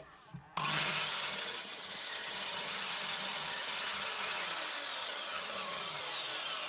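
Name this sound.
mitre saw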